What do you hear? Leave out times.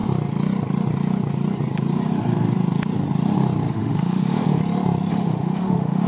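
Small motorcycle engine running at low revs, its pitch rising and falling with the throttle as the bike creeps along a rutted mud path.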